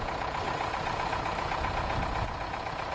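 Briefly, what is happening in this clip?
Zetor tractor's diesel engine idling steadily, with a slight knocking clatter.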